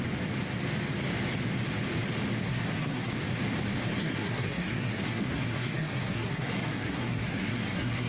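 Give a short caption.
Steady cabin noise inside a Boeing 787-8 in flight: the engines and rushing airflow heard through the fuselage as an even, deep rush that holds unchanged, with a faint steady hum above it.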